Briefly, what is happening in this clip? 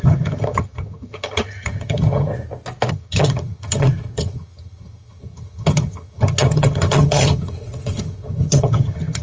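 Hands working a GFI receptacle into a plastic RV wall box: irregular clicking, rubbing and knocking of plastic and wire in short spells with pauses.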